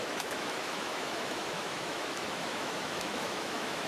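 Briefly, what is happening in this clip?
Steady rushing of a nearby river, with a few sharp clicks and knocks over it.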